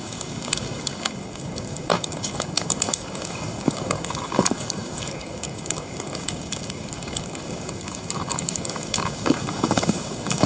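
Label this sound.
wood fire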